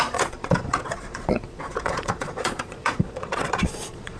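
Irregular light metallic clicks and scrapes as a thin sheet-metal shield lid is pried off a circuit can on the underside of an ICOM IC-730S transceiver.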